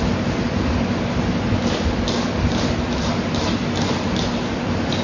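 A hand mixing dry flour, baking powder and salt in a bowl: soft, short rustling strokes, about two or three a second, beginning about one and a half seconds in, over a steady low hum.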